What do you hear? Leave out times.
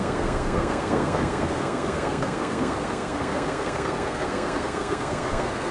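Steady heavy rain, with low thunder rumbling now and then.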